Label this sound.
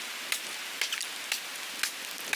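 rain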